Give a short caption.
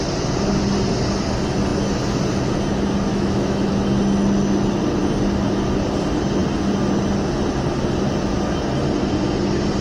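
Steady ambience of a large exhibition hall: a constant dense wash of noise with a low hum that swells and fades at times.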